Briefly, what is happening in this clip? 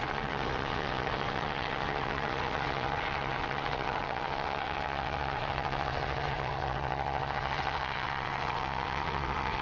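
Helicopter hovering overhead, a steady drone of rotor and engine with no change in level.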